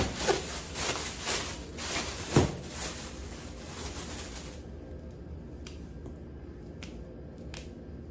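A thin plastic bag rustling and crinkling as it is handled. It then gives way to a quieter run of single crisp snaps, about one a second, as long beans are broken by hand.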